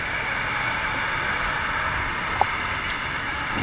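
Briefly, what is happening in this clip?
Water rushing and lapping around a floating inner tube carried along by a lazy-river current: a steady rushing noise with a few small splashes.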